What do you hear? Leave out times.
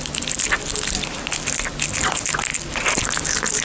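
Close-miked cat eating soft food from a small dish.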